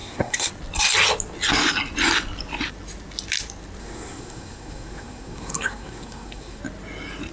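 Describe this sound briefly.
Close-miked eating of juicy fresh fruit: scattered wet bites, smacks and chewing.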